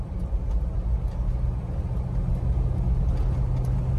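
In-cabin sound of a 1990 Jeep Grand Wagoneer's 5.9-litre AMC 360 V8 under way: a low, steady engine and road drone that grows steadily louder as the truck gathers speed.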